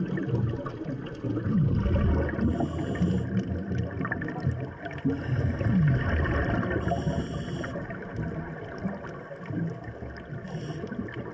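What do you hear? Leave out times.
Bubbling and gurgling of scuba divers' exhaled breath through their regulators, recorded underwater.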